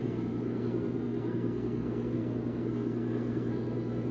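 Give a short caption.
Car ferry's engines running with a steady low drone, heard from the open deck as the ferry pulls away from the pier.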